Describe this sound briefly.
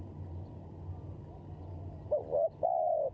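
Spotted dove (tekukur) cooing in the stuttering 'gagap' style used as a lure call.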